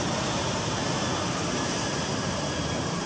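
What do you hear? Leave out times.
Airbus H135 rescue helicopter running on the ground: a steady rush of turbine and rotor noise with a high whine.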